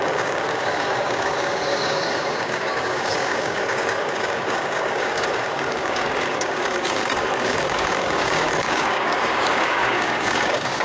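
Steady road and wind noise inside a car driving through blowing snow. From about seven seconds in come scattered sharp clicks and ticks as snow and ice thrown up by a passing truck strike the windshield, the loudest cluster near the end.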